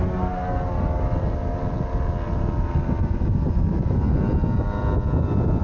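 Nitro glow engine of a radio-control model airplane running in flight, heard from a camera on the plane with heavy wind rumble on the microphone. The engine note sinks a little, then climbs again near the end.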